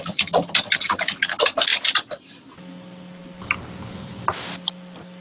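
Rapid, irregular clicking of computer keyboard keys for about two and a half seconds. It gives way to a faint steady hum with a few scattered soft clicks, and loud clicks start again near the end.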